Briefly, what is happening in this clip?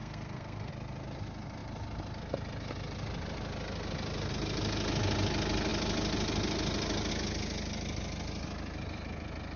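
A Mitsubishi Pajero's engine idling steadily.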